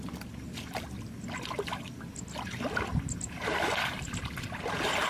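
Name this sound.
wading footsteps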